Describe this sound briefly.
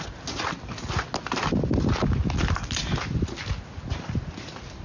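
Footsteps walking over thinly snow-covered ground, with wind buffeting the microphone.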